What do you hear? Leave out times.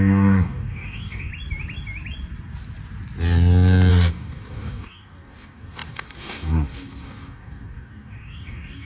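Mother beef cow lowing to her newborn calf.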